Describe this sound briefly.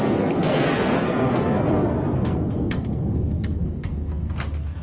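Several 5.56 mm service rifles firing in an enclosed concrete range.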